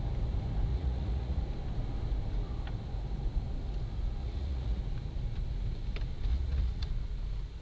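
A car driving at night, heard from inside the cabin: a steady low engine and road rumble with tyre hiss. The rumble eases off near the end as the car slows down.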